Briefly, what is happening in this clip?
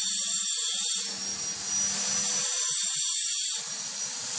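Electric angle grinder running at speed with a high whine while its disc grinds a small agate gemstone held against it by hand, rough-shaping the stone.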